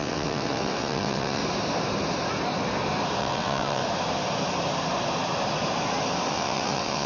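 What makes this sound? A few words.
aircraft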